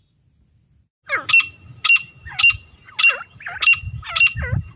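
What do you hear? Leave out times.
Female grey francolin calling.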